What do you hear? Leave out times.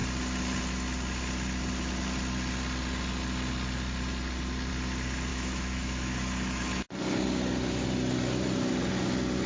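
Mitsubishi 4DR5 four-cylinder diesel inboard engine of a flatboat running steadily at speed under way.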